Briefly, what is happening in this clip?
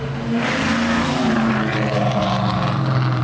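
Cars driving off one after another, their engines revving as they accelerate away.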